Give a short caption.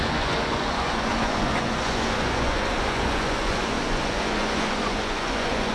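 Outboard-powered center-console boats running at speed through choppy water: a steady wash of spray, surf and wind over a low, even hum from the outboard motors.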